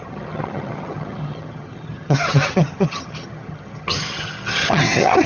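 Two men laughing: a few short bursts of laughter about two seconds in, then louder, longer laughter over the last second and a half.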